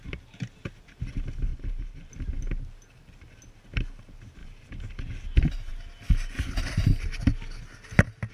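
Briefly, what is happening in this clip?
English setter puppies licking and nosing a peanut-buttered GoPro right against its housing: irregular knocks, scrapes and wet licking noises.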